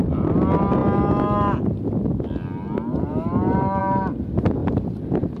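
Cattle mooing while being driven: two long calls, the first about half a second in and the second, rising then holding steady, about two and a half seconds in, over steady background noise.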